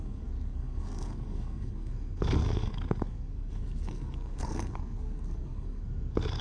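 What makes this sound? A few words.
cat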